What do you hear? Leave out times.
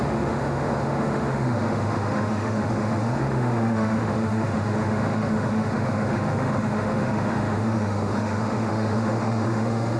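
Race truck's engine heard from inside the cab at racing speed.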